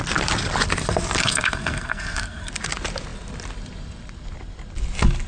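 Car tyre rolling onto a row of filled paper cups and crushing them one after another: a quick run of crackles and pops, the sharpest about one and a half seconds in. After a quieter stretch comes a single heavier crunch near the end.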